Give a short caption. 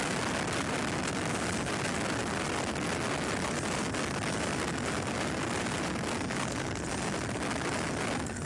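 Steady, loud running noise from inside a vehicle travelling along a rain-wet highway: the engine drones while the tyres hiss on the wet road and wind buffets the microphone.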